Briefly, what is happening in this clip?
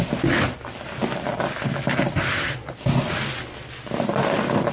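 Hands crushing and crumbling a crisp slab of pressed cleaning powder (baking soda, lemon Comet cleanser and chalk), with irregular crunches and crackles and loose powder pattering down.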